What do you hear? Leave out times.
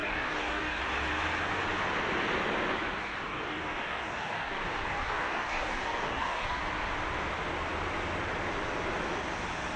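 Airbus A330-300's Rolls-Royce Trent 700 jet engines on final approach and through landing.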